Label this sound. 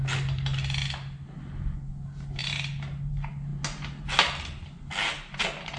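torque wrench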